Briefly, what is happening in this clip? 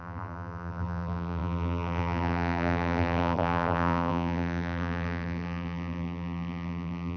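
Electric motor and propeller of a Carbon Cub S+ RC plane buzzing overhead.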